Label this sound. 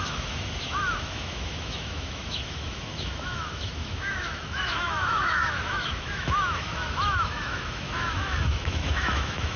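animal calls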